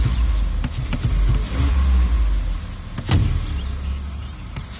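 Car engine revved by the accelerator pedal, its low rumble swelling and dropping back several times. A sharp click comes a little over three seconds in.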